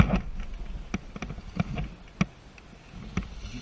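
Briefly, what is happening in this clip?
Skis sliding over groomed snow as a skier gathers speed.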